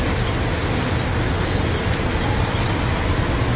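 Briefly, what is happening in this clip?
Steady low rumble of road and engine noise inside a moving car's cabin.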